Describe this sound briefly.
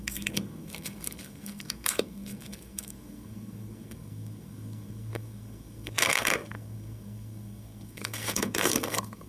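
Small plastic makeup tubes and caps handled and opened over a glass baking dish: a scattered run of sharp clicks and clinks, some in quick little clusters.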